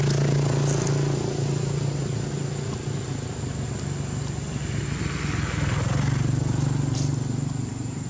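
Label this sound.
dog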